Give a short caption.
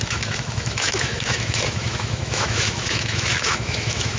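Water hyacinth leaves and stems rustling and crackling, with small splashes, as hands grope through the plants and shallow water.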